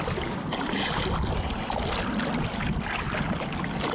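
Shallow water sloshing and splashing as a hooked red drum is drawn through the shallows toward shore, with a sharper, louder splash about four seconds in.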